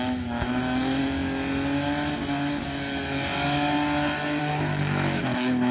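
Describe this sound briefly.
Holden VN Commodore engine held at high revs during a burnout, its rear tyres spinning and smoking; the revs sag and climb back a few times.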